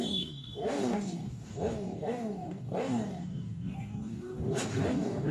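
Motorcycle engines revved in repeated short throttle blips, the pitch rising and falling roughly once or twice a second, with several bikes revving and idling together.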